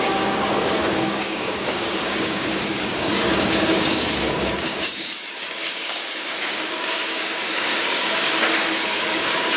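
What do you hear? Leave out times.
A train passing close by.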